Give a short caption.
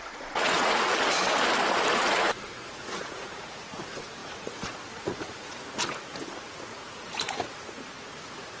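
Creek water running steadily.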